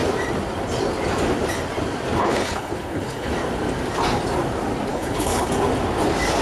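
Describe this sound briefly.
Myoken Cable funicular car running down its track.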